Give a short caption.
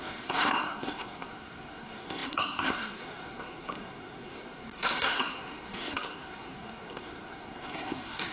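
A thin metal pick scraping and prying at the worn sole and welt of a leather cowboy boot as old stitching and material are picked out: irregular scrapes, clicks and small metallic taps.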